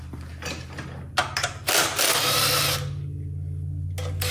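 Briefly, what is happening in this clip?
Tools and metal parts clattering while the shrouding of a Kohler Command twin engine is taken apart: several sharp clanks and short rasping bursts.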